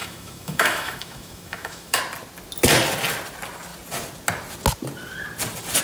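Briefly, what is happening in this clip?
A cat pawing at and pushing into a cardboard box, going after a toy poking out of it: irregular knocks, thumps and scrapes on the cardboard.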